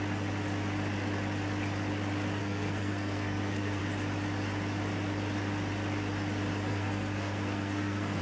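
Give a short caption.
Steady hum of an aquarium pump, a low drone with fainter overtones, over an even hiss of moving water.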